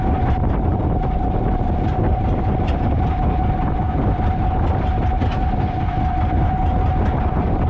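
A boat's engine running at a steady speed, a constant whine held over a low rumble.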